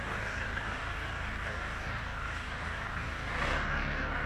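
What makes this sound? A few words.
backhoe loader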